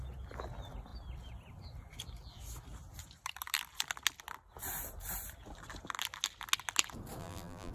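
Spray-paint can being handled: clicks and scrapes as a nozzle cap is pushed onto it, with a short hiss about five seconds in.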